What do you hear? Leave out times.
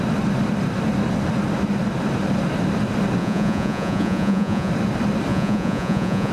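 Steady in-flight drone of an airliner as heard inside the cabin: engine and airflow noise with a strong, even low hum, unchanging throughout.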